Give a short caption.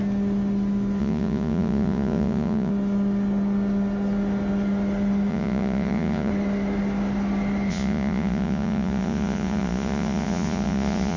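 Light-metro tram standing at an underground platform with its equipment humming.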